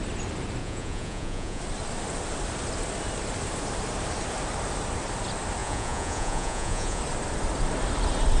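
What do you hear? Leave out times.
Steady high insect trill, cricket-like, from the marsh vegetation, with scattered faint short chirps from the big swallow flock overhead.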